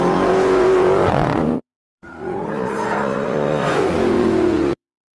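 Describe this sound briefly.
Dodge Challenger SRT Hellcat Redeye's supercharged 6.2-litre V8 revving hard under throttle, with tyre squeal as the car drifts.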